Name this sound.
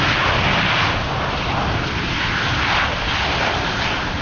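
airplane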